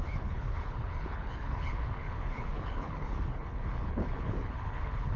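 Steady low rumble of a car driving, with wind buffeting the microphone.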